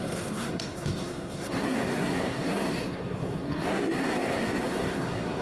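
Handling noise as a DJ controller's metal chassis is turned over and set down on a towel. There is a sharp knock about half a second in, then rubbing and shuffling.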